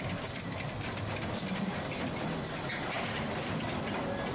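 Narrow-gauge freight train of wooden wagons rolling past, with a steady rumble and scattered sharp clicks of the wheels over the rail joints.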